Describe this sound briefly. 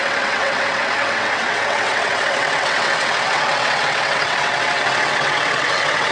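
Diesel railcar engine idling, a steady hum with hiss.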